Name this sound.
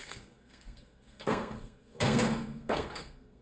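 pepper mill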